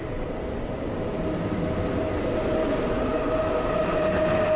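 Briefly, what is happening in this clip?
PESA Dart electric multiple unit rolling out along the platform and away, its wheels rumbling and clattering in a slow, even beat over a steady high whine.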